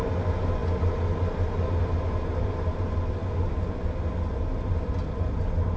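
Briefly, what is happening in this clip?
Car driving on a rain-wet road: a steady rumble of engine and tyres.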